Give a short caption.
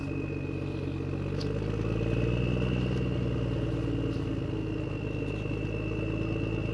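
Small motor of a toy vehicle running, its hum rising and falling in pitch with a thin high whine above it.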